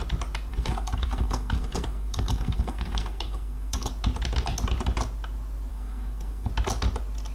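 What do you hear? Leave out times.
Typing on a computer keyboard: a run of quick, irregular keystrokes as a line of code is entered, with a couple of short pauses. A steady low hum sits underneath.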